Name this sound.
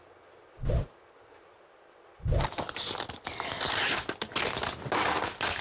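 paper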